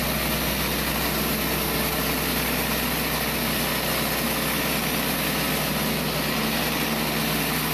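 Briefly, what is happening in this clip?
Pressure washer running steadily, with the constant hiss of water blasting out of a 15-inch Surface Maxx surface cleaner's spinning spray bar onto concrete.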